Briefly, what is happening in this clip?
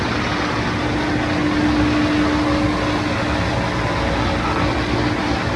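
Steady mechanical running noise of a gondola cabin rolling slowly through a cable car station on its guide rails.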